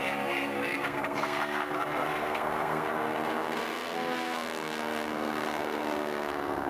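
Propeller engines of two wingwalking biplanes flying in close formation, a loud steady drone whose tone bends about halfway through as the pair passes close by.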